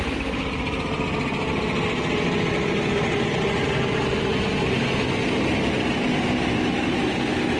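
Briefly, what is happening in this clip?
Surf washing in on a sandy beach in a steady rush.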